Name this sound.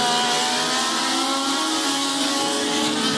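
race car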